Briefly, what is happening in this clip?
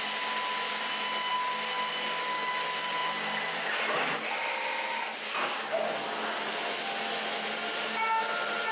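Brother Speedio S1000X1 CNC machining centre milling an aluminium casting: a loud, steady hiss of cutting and coolant spray with high spindle whine tones. The whine changes pitch several times as the cuts change, through finish facing with an 80 mm face mill and grooving with a 20 mm end mill.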